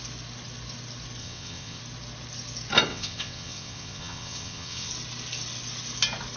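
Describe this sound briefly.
Flour-dredged chicken drumsticks sizzling steadily as they brown in vegetable oil in an enamelled pot.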